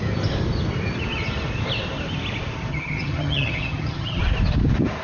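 Birds chirping and calling in short phrases over a steady low rumble, with a few louder low thumps about four and a half seconds in.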